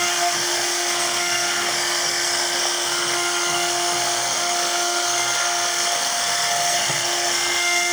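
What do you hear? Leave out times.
CNC router spindle running with a steady high whine while its bit carves a relief pattern into a wooden panel, with an even hiss from the cutter chipping the wood.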